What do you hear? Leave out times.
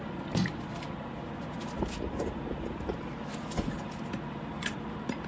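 Scattered clicks, taps and light knocks of small objects being handled.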